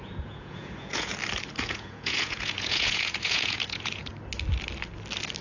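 Clear plastic packaging crinkling as it is handled, starting a little over half a second in, with a short break about a second later.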